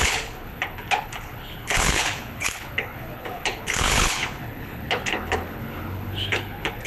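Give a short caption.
Cordless power driver with a socket run in several short bursts on the crankcase side-cover bolts of a 9 hp single-cylinder engine, with small metallic clicks of the tool and bolts between bursts.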